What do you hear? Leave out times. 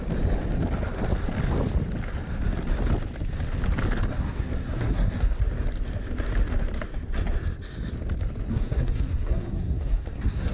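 Wind rushing over the microphone of a mountain bike descending a rooty, bumpy trail, with constant rattling and knocks from the bike over the roots and bumps.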